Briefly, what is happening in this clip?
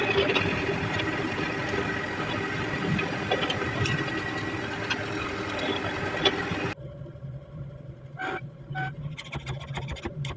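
A bench drill press runs with its bit cutting into a small steel rifle ejector part, a continuous grinding whir with a steady high tone.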